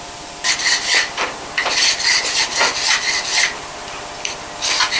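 Hand file working the edge of a clear perspex (acrylic) knife prototype, shaping its back curve: a quick run of short, even rasping strokes, a pause, then a few more strokes near the end.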